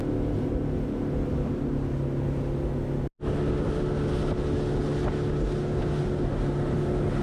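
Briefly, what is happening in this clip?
Fishing boat's outboard motor running steadily at cruising speed, a constant engine drone with wind and spray noise from the hull.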